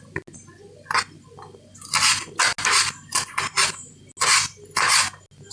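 Knife chopping black fungus (wood ear mushrooms) into small pieces on a cutting board: a quiet first second, then about ten crisp, irregularly spaced cuts.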